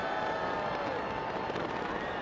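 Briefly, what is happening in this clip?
A New Year fireworks display fired from a city tower, crackling and popping in a dense, continuous barrage, with shouts and whoops from a watching crowd over it.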